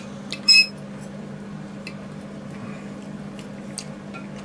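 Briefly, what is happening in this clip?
Metal fork clinking on a plate during eating: a few light clicks.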